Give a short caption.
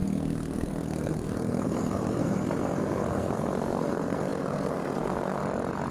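Several ketinting longtail race boats in the 13–18 hp underbone-engine class running flat out together, a steady dense engine drone.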